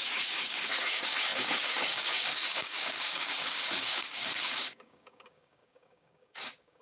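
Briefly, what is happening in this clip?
Sanding.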